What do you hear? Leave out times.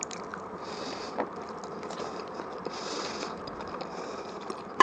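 Close-miked chewing and mouth sounds of someone eating, with scattered sharp clicks over a steady hiss.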